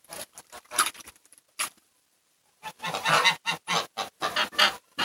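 Domestic geese honking, a quick run of calls from about three seconds in, after a few short taps.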